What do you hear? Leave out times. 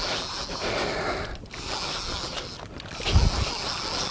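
Water Killer conventional fishing reel being cranked.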